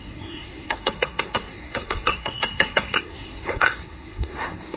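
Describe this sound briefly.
Small birds repeatedly giving short, high chirps.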